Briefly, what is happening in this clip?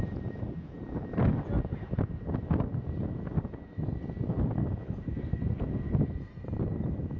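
Wind buffeting a phone's microphone: a gusty, uneven rumble, with a faint steady high tone running through most of it.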